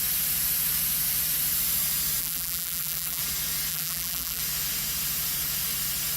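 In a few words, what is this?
air blow gun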